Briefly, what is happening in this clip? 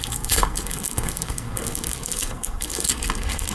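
Clear plastic shrink-wrap being torn and peeled off a cardboard jigsaw puzzle box, crinkling and crackling irregularly.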